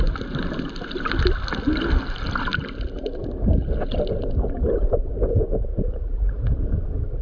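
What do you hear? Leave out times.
Water rumbling and gurgling around an underwater camera while snorkeling, with several stretches of brighter splashing and hiss.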